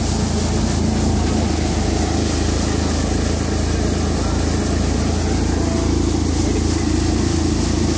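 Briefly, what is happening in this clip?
Multicrop thresher running steadily at working speed.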